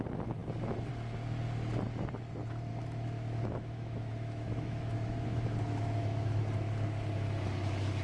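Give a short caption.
Side-by-side UTV engine running at a steady pitch while driving along a dirt trail, heard from inside the open cab, with occasional knocks and rattles.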